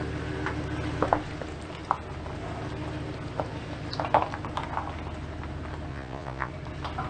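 Steady low engine hum as a pickup truck slowly tows a loaded dump trailer over rough dirt, with scattered knocks and rattles from the trailer and its load of sawmill slabs, a cluster about one and a half seconds in and another about four and a half seconds in.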